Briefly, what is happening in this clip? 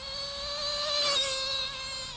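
Nitro engine of a Kyosho GT2 RC car revving hard as the car drives around, its high whine rising and falling in pitch over several passes.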